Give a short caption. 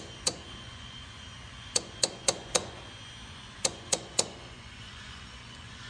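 A hammer striking a steel rivet-setting punch to set a rivet through copper sheet.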